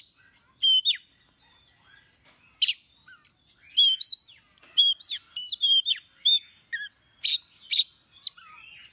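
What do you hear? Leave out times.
Oriental magpie-robin singing a long, lively run of sharp whistled notes and chirps, with short gaps between phrases.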